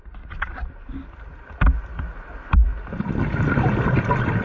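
Underwater sound of a scuba diver's breathing: a few sharp clicks during a quiet breath in, then a rush of exhaled bubbles from the regulator building from about three seconds in and easing off near the end.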